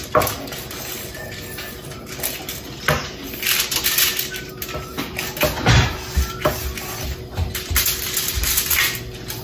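Kitchen knife scoring whole pompano on a foil-lined tray: scattered light taps and scrapes of the blade against the fish and foil, with one louder knock about five and a half seconds in.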